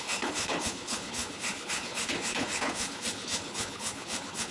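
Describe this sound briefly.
Power hammer forging a hot steel block.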